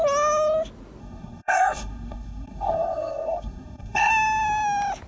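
A cat meowing four times, with short pauses between the calls. The third is short, and the last is the longest and highest.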